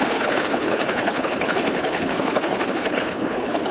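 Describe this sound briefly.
Steady rushing hiss of a propane camp-cooking burner.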